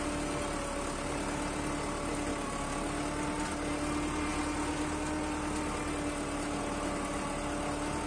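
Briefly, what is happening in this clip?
Fiat 640 tractor's four-cylinder diesel engine running steadily under load, pulling a moldboard plough through a field.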